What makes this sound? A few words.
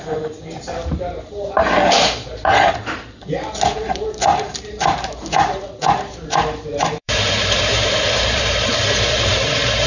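chopping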